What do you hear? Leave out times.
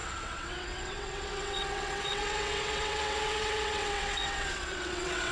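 Twin electric motors and propellers of an RC model flying boat taxiing on the water. They make a steady whine whose pitch steps down and up several times as the throttle changes.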